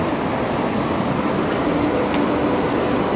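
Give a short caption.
Steady rushing of shallow river water flowing around the wader.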